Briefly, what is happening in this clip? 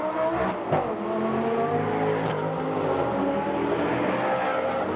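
Several sports car engines revving and accelerating together, their pitch climbing and dropping again and again.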